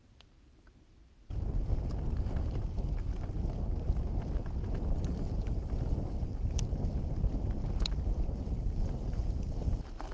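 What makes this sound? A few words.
bicycle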